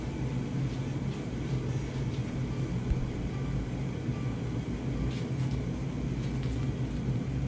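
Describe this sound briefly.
Electric kettle heating water, running steadily with a low rumble.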